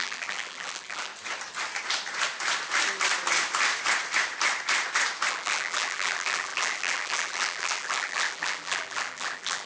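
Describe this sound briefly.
Audience applauding.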